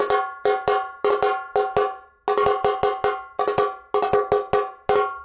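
Contemporânea repique, a high-pitched metal-shelled Brazilian drum, played with plastic whippy sticks in a fast pattern of about five strokes a second, each stroke ringing with a bright pitched tone. The playing stops about four and a half seconds in and the ring dies away.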